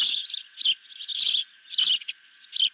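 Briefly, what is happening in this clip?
Ospreys on the nest calling, a long string of short, sharp, high chirps repeated in quick succession.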